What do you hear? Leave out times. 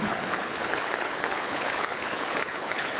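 A large audience applauding steadily with sustained clapping.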